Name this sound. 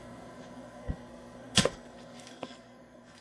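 knocking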